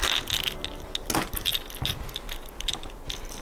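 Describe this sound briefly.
Pages of a small M5 five-ring system planner being handled and turned: paper rustling with irregular light clicks and taps.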